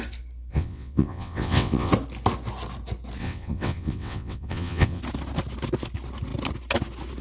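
Scissors snipping and slicing through packing tape on a cardboard shipping box, with irregular scratching and clicks as the cardboard flaps are worked open. One sharp knock about four and a half seconds in.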